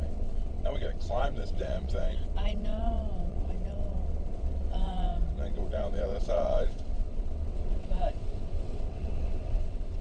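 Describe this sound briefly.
Steady low rumble of a car's engine and tyres on a narrow road, heard from inside the cabin, with voices talking now and then over it.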